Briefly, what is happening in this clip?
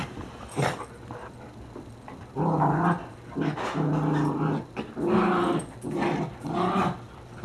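Two dogs wrestling in rough play, with repeated growls.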